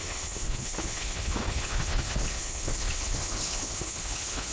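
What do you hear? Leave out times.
Oxy-fuel gas torch hissing steadily as its flame works the steel of a tram rail joint, throwing sparks.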